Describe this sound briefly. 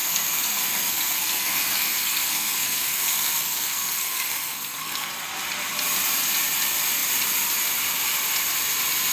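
Large belt-driven sawmill saw ripping a long wooden plank lengthwise: a steady, high-pitched cutting noise over the machine's running hum.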